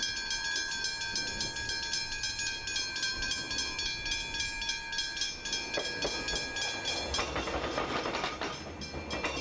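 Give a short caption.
Electric suburban train, an X'trapolis EMU, on the Glen Waverley line.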